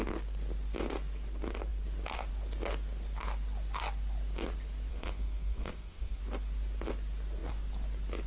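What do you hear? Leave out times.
Close-miked chewing of a marshmallow dipped in cream.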